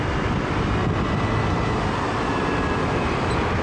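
Motorcycle riding along a city street: steady engine and road noise, with wind rushing over the bike-mounted microphone.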